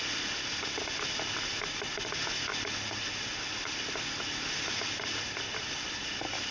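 Onboard sound of a Suzuki LTZ 400 quad running over a loose, stony dirt track: a steady rushing noise with many sharp clicks and ticks from the rough surface, thickest about one to three seconds in.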